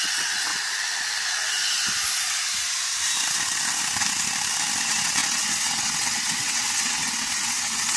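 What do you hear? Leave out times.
Corded electric angle grinder fitted with a small chainsaw bar and chain, running without a break as it saws through firewood logs.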